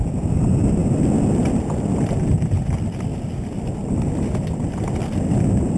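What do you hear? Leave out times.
Wind rushing over the camera microphone as a mountain bike rides a dirt trail, with clattering and ticking from the bike over rough ground.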